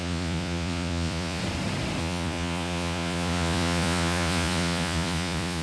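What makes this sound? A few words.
ocean surf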